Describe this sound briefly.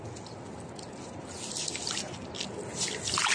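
Shallow water splashing and dripping as a snakehead is let go from the hand at the water's edge.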